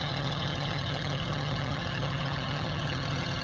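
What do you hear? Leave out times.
Massey Ferguson 240 tractor's three-cylinder diesel engine running steadily as it drags a levelling plank through a flooded rice paddy.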